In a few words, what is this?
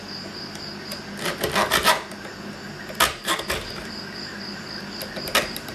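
multi-tool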